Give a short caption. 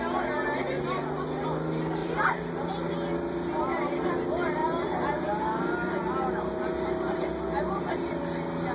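Crown Supercoach Series II bus engine running under way.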